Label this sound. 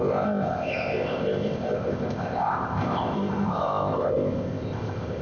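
badminton racket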